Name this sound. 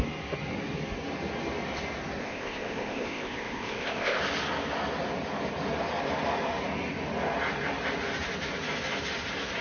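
blow dryer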